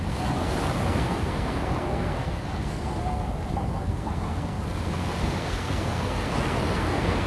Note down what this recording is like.
In the beach, Sound of the waves, Zoom H2n MS +XY